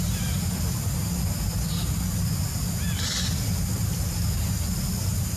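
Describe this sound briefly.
Steady low outdoor background noise with a few short, high animal calls.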